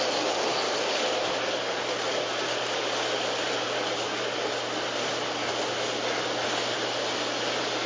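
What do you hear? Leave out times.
Lionel O-gauge model trains running on three-rail tubular steel track close by: a steady rolling rumble of wheels on the rails and motors whirring, over a steady low hum.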